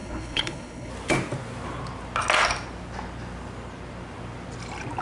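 Two sharp knocks of glass bottles and tableware on the table, about a second in and a louder one about two and a half seconds in with a short ring, against the quiet hum of the room.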